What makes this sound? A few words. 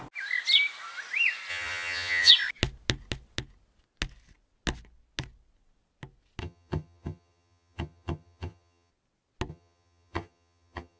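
pen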